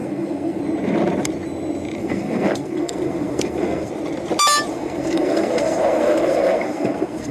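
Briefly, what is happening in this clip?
Vehicle driving noise.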